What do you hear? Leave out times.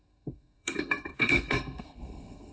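Small clicks, taps and scrapes of hands working with a soldering iron and wires on a guitar pickguard's volume pot.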